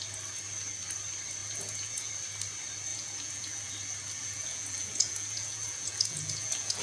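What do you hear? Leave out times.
Vegetable oil sizzling in a non-stick frying pan as folded crepes shallow-fry.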